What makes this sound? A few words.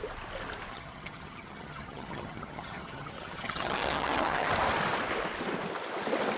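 waves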